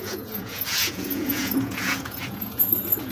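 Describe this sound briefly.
Domestic pigeons cooing repeatedly in low, warbling calls.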